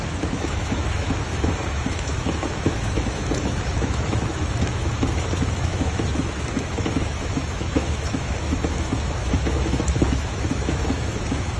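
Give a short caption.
Steady rain falling on tree leaves, an even hiss.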